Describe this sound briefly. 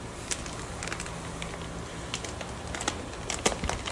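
Plastic fish shipping bag and cardboard box flaps being handled.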